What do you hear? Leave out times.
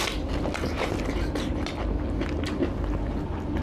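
Close-miked chewing and mouth sounds of two people eating rice and chicken curry by hand, with irregular wet smacks and clicks over a steady low hum.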